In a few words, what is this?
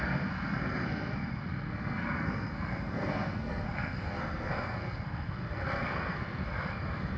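jet engine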